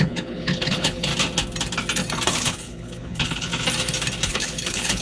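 Quarters dropping into a coin pusher arcade machine and clinking onto the coin-covered playfield. It is a rapid run of metallic clicks that thins out briefly about halfway through.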